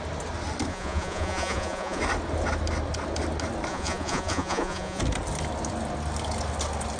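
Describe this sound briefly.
Pliers clicking and scraping against the plastic low point drain caps on an RV's water lines as the caps are worked loose, a string of small knocks and clinks.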